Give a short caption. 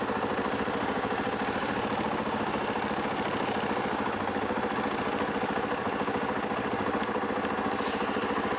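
ATV (quad bike) engines running at a steady speed, one of the quads stuck in deep mud with its wheels churning.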